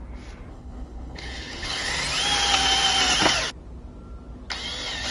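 Cordless drill boring a hole through a pine 1x4 board. The motor whine and the bit cutting run for about two seconds, stop, and start again about a second later for the next stretch of drilling.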